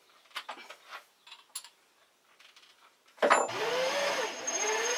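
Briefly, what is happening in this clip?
Light clicks and taps of steel parts being handled.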